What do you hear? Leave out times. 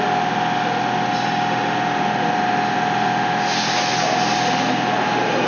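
Metro train at an underground station platform.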